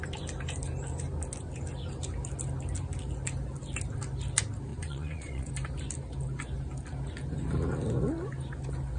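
A cat eating from a plate, with many small wet chewing clicks. About seven and a half seconds in, a cat gives a short low vocalization that falls in pitch.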